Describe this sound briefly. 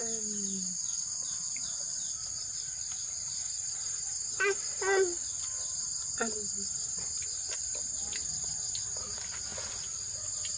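A steady, high-pitched chorus of insects shrilling without a break.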